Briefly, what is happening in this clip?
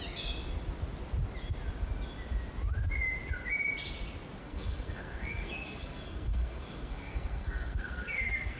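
Several small songbirds chirping and singing, faint, with short quick phrases overlapping one another, over a soft low rumble.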